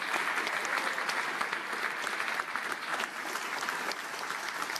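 Audience applauding, a dense, even patter of many hands clapping that eases off near the end.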